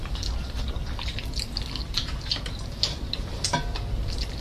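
Close-up wet chewing and lip-smacking of people eating juicy roast chicken by hand, a scatter of small irregular clicks and moist ticks.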